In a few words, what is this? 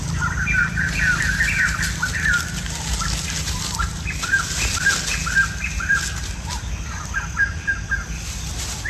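bird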